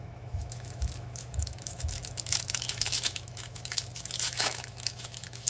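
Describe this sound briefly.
Foil wrapper of a Panini Prizm baseball card pack crinkling and tearing as it is ripped open by hand.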